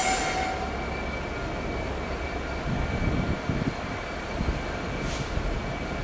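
Class 66 diesel locomotive's two-stroke V12 engine running at low power as it moves slowly at the head of a train of wagons, a steady low rumble with a few low thumps about three seconds in. A high squeal dies away within the first second.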